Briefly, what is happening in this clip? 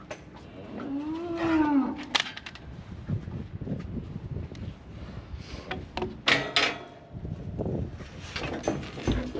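Steers mooing.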